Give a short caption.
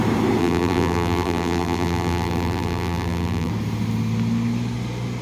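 Heavy multi-axle truck's diesel engine running under load as it pulls away uphill, its steady low hum fading as it moves off.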